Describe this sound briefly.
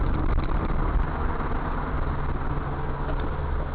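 Steady engine and road hum of a car driving, heard from inside its cabin by a dashcam.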